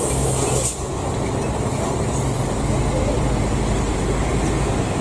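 Road traffic on a wet road: a truck's and a car's engines running at low speed, with an abrupt shift in the sound about a second in.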